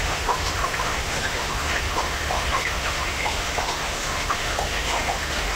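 Steady rain, many close drops dripping and ticking, with water trickling down a gutter.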